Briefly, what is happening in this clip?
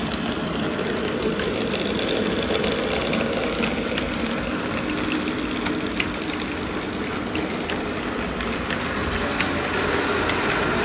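Model train running along the track.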